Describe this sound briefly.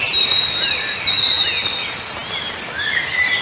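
Chorus of several wild birds calling at once: overlapping chirps, quick trills and whistled sweeps, continuous, over a steady outdoor background hiss.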